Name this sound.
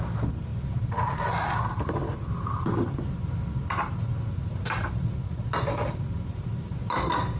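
toy ducks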